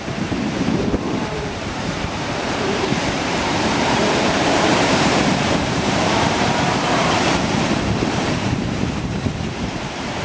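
Surf washing on a rocky shore with wind buffeting the microphone, swelling louder in the middle. Faint calls from the penguin and seabird colony come through a few times.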